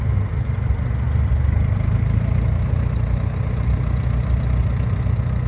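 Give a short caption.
Large modern diesel farm tractor engine running steadily, with a deep, low sound and no change in speed.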